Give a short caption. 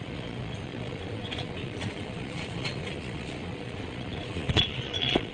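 A metal spoon clinks and scrapes while spreading mayonnaise on a split bun.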